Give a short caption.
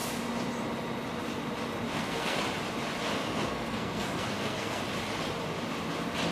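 Rear-loading garbage truck running with a steady mechanical hum from its engine and compactor. Several loud crunching crashes come as bulky furniture is thrown into the rear hopper and crushed.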